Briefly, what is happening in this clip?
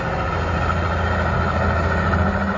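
John Deere 9650STS combine's diesel engine running steadily as the machine drives away, a deep hum with a higher whine over it. It grows gradually fainter as the combine moves off.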